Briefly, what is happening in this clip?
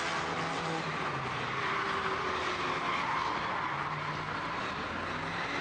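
Cars sliding: tires squealing steadily while engines rev.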